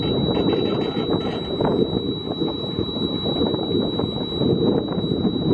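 Tractor engine running with wind buffeting the microphone, a steady high-pitched whine over it, and scattered light clinks from the folded Kelly diamond harrow's disc chains.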